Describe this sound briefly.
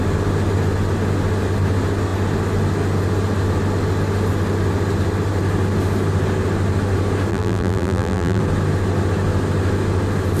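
A steady low mechanical hum, like a motor running, with a faint tick or two.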